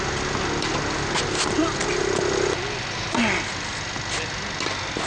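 Tennis rally: a racket striking the ball and the ball bouncing on the court, a string of sharp pops roughly half a second to a second apart, the loudest about three seconds in.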